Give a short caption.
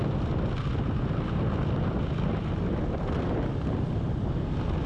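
Motorcycle engine running steadily while riding, with wind and road noise on the microphone.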